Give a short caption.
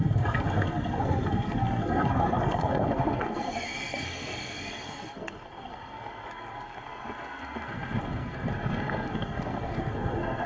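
Scuba diver breathing through a regulator underwater.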